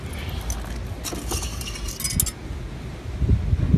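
Metal engine-oil dipstick rattling and clinking in its tube as it is pulled out, in a short cluster of light metallic clinks between about one and two and a half seconds in, over a low rumble.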